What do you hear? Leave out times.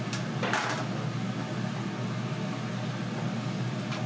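Steady low machine hum.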